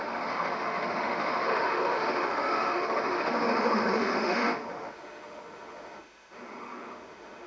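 Film soundtrack playing from a television: a dense noise that grows louder, then stops abruptly about five seconds in, leaving a quieter steady background.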